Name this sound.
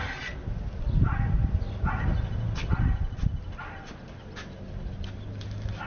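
dog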